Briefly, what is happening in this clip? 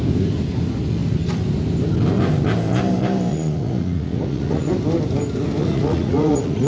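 Sport motorcycle engines running and revving as riders hold wheelies, with a crowd talking over them.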